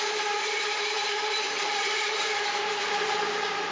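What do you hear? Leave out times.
BTS Skytrain train taking one of the network's sharpest curves on the elevated track, its wheels running against the guide rail that holds them on the curve and keeps the train from tipping. This gives a steady squealing whine of several tones.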